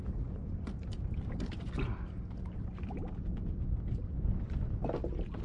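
Steady wind and water noise around a small fishing boat, with a faint steady low hum and scattered light knocks and clicks of gear being handled on board.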